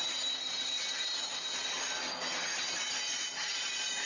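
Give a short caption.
Class 66 diesel freight locomotive passing close.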